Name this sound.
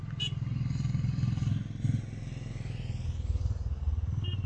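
rumble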